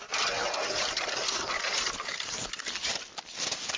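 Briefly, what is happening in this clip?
Hand ice auger cranked down into the ice.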